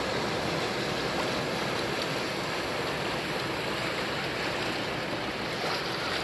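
Sea surf washing in over a rocky, sandy shore: a steady rush of small breaking waves and foam.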